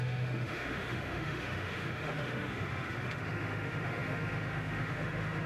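A heavy goods truck's diesel engine running at low speed, heard from inside the cab as a steady low drone.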